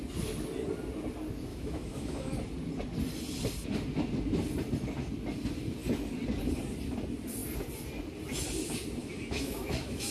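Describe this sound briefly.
Passenger train running, heard from an open coach door: a steady rumble of wheels on rail, with frequent short, sharp high-pitched clicks and squeals from the wheels.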